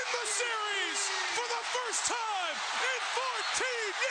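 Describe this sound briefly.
A packed arena crowd erupting in screams and cheers for a series-winning buzzer-beater.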